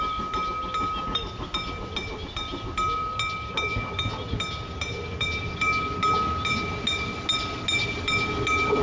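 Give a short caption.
The onboard bell of a Danish class F 0-6-0T steam tank locomotive ringing steadily in rapid repeated strokes.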